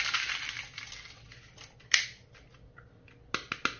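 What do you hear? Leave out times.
Hands working clear slime.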